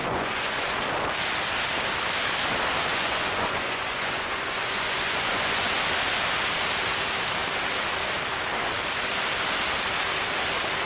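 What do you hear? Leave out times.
Steady rushing of the airstream over the onboard camera's microphone on an FPV Raptor model plane in flight, with the faint steady hum of its electric motor and propeller underneath.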